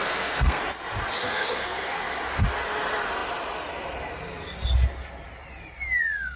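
Electric motor of a VERX handheld marble cutter running at full speed on its test run after a new armature and field coil were fitted, then switched off and winding down, its whine falling in pitch toward the end. A few light knocks come from the tool being handled.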